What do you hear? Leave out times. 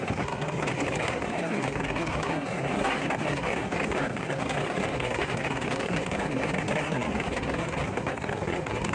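Gyrocopter engine and propeller running at a steady cruise in flight, a constant drone with a steady low hum, heard from the open cockpit with wind rushing over the microphone.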